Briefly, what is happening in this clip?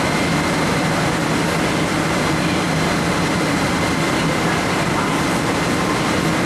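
Laboratory wind-wave tank running at high wind speed: a steady, loud rush of blown air and churning, breaking waves, with a steady high whine and a low hum from the wind machinery.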